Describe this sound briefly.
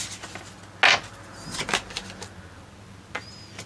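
Tarot cards being handled and laid down on a wooden table.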